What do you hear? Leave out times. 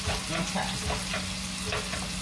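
Squash frying in oil in a pan, sizzling steadily, over a steady low hum.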